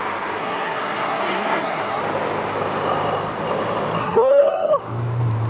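Ferrari SF90's twin-turbo V8 accelerating away with a rushing engine and road noise. Near the end it revs up sharply to a high, held note, which cuts off suddenly and leaves a low drone.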